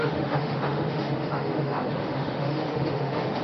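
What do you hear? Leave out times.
Two dogs panting and scuffling as they play-fight in snow, with short irregular scuffing ticks over a steady low hum.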